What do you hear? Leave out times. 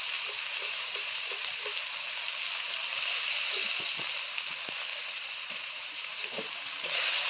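Small bata fish shallow-frying in hot oil in a kadai, a steady sizzle.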